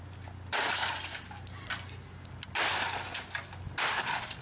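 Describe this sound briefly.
Baseball bat smashing a plastic printer on concrete.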